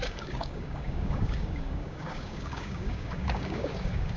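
Shallow, muddy pond water sloshing and splashing as someone wades and gropes through it by hand, with many small irregular splashes.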